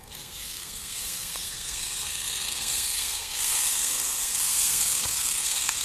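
Butter and bacon fat sizzling on a hot plancha griddle. A short knock sounds near the start as the butter goes down. The sizzle then grows and is loudest from about three and a half seconds in, as brioche bun halves are pressed cut-side down into the fat to toast.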